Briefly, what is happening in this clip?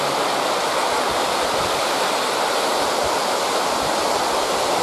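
Steady, even rushing outdoor ambience with no distinct calls or events.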